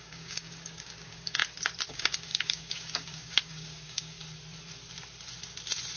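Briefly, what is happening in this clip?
Tuna patties sizzling and crackling as they pan-fry in a two-hole nonstick pan, with occasional scrapes and taps of a silicone spatula.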